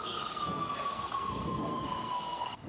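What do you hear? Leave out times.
Japanese police siren wailing over street traffic: two long sweeps, each falling slowly in pitch.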